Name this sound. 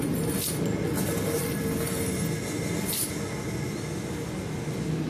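chainmail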